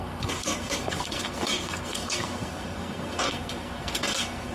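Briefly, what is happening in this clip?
Clinks and knocks of hard objects handled while ironing.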